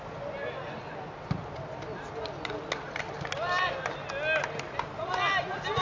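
Players on a football pitch shouting short calls to one another during open play, with several short sharp knocks in between.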